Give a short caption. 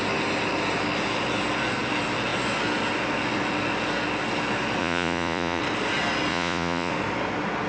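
Electric angle grinder running continuously under load, its disc grinding the edge of a stone slab.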